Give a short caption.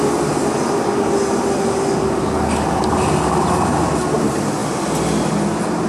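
Odakyu Line electric commuter train running through a level crossing: a steady rumble of wheels on rails.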